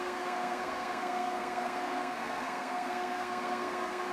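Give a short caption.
Titan 12 V twin 140 mm reversible roof vent fan running steadily in reverse: an even rush of air with a steady hum of a few tones.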